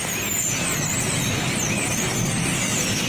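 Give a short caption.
A dense chorus of many birds calling from the trees, a constant overlapping mass of short high chirps, over a steady low rumble of city traffic.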